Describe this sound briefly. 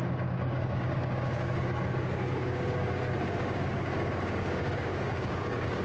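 Two diesel locomotives hauling an empty iron ore train, their engines running with a steady low drone as they come on and pass.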